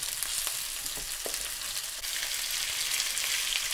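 Raw diced chicken breast sizzling and crackling in hot corn oil in a small frying pan, with a few light taps and scrapes of a spatula moving the pieces.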